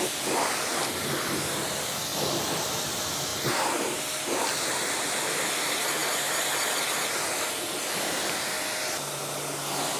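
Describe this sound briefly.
QPT Q5 2500 W pressure washer's spray gun jetting water onto a car's body panels and windows, a steady hiss as the shampoo is rinsed off.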